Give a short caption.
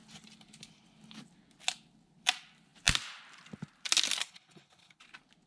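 Firewood branches snapping as they are broken by hand: a string of sharp cracks at irregular intervals, with rustling and crackling of twigs and brush between them.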